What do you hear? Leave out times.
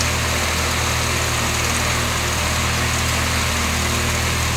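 Fish pakoras deep-frying in oil in an iron kadai, sizzling, under a steady low machine hum that is the loudest sound. The sound cuts out briefly several times, and there are a few light clicks of a spatula against the pan.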